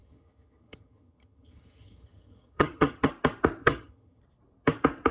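Two quick runs of sharp knocks on a hard surface, about six knocks a second, the first about three seconds in and the second near the end.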